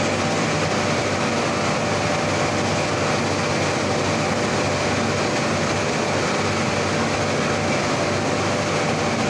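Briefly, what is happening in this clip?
A 3-ton rotary aluminium melting furnace firing: its burner and air blower run with a steady rushing noise.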